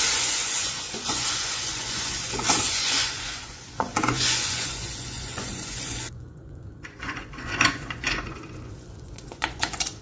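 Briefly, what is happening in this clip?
Tomato pieces frying in hot oil in a steel pan.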